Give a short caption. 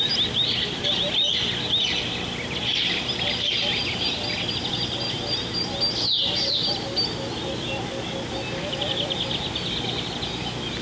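Several wild birds chirping and trilling, with short rattling runs and a couple of quick falling whistles, over a faint steady low hum.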